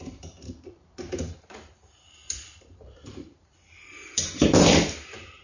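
Small clicks and light knocks of pliers and stripped electrical wire being handled, then a single louder, brief rush of noise about four and a half seconds in.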